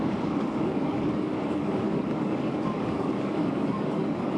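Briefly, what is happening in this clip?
Steady road and engine noise inside a car's cabin while it drives at highway speed.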